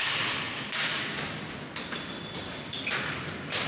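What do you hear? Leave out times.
A series of about six sharp knocks and clinks, several trailing a brief ringing tone.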